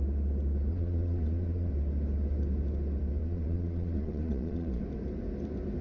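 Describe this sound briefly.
Car engine and tyre rumble heard from inside the cabin while driving at a steady pace.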